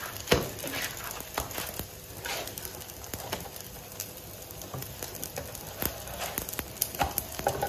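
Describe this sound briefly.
Msemen flatbreads frying in oil on an electric griddle, sizzling steadily, with scattered sharp clicks and knocks of a spatula against the griddle plate as they are turned.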